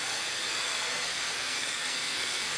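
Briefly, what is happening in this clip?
Steady hiss of exhibition-hall background noise.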